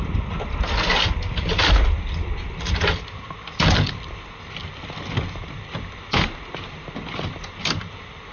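Split-bamboo floor slats rustling, creaking and knocking as they are handled and pressed down into place. There is a louder crackle about three and a half seconds in and a single sharp knock a couple of seconds later, with softer clacks before and after.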